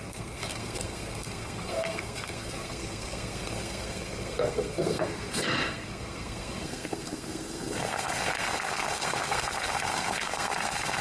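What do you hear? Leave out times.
Kitchen prep.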